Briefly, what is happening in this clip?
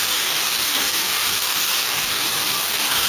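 Thin turkey cutlets and ground turkey patties sizzling steadily in two frying pans, with a few light clicks as the meat is turned with a fork.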